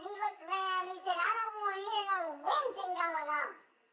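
A man talking in a high-pitched voice, almost without pause, with the pitch sliding up and down; the recogniser catches none of the words.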